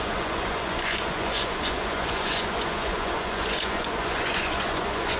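Steady background hiss with scattered light clicks and paper rustles, the sharpest about three and a half seconds in, as a page of a spiral-bound album is turned.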